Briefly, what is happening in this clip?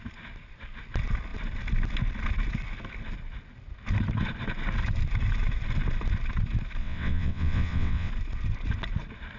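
Wind buffeting the camera microphone over the rumble and rattle of a mountain bike riding fast down a dirt trail, with frequent knocks from bumps.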